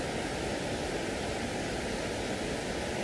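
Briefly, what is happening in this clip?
Continuous, even rushing hiss of a sleep noise track used to soothe a crying baby.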